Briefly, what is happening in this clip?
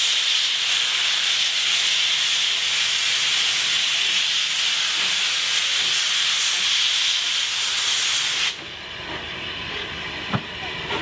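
LMS Jubilee Class three-cylinder 4-6-0 steam locomotive moving off with its cylinder drain cocks open, giving a loud, steady steam hiss.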